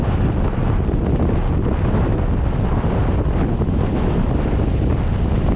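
Wind buffeting the microphone of a camera mounted on the outside of a slowly moving 4x4, a steady, dense low rumble.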